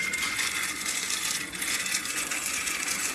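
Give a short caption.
Small USB-powered handheld grinder. After a few handling clicks.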